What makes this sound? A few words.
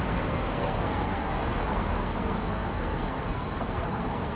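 cricket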